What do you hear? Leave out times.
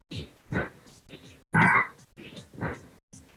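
A woman breathing hard while squatting and pressing dumbbells overhead.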